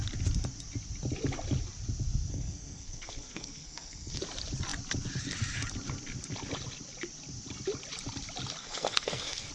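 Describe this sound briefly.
Water sloshing and splashing, with irregular knocks and rustles over a steady high hiss.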